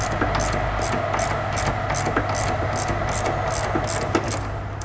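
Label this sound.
ratchet wrench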